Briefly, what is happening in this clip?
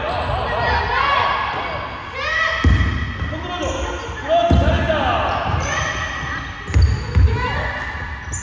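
A basketball bouncing and thudding on a hardwood gym floor during play, with a few sharper thuds standing out. Players' shouts and calls echo through the large hall.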